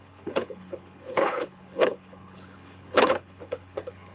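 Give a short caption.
Hard plastic clicks and knocks as a CIPA clip-on tow mirror housing is worked onto a Toyota Tundra's side mirror, with irregular taps throughout.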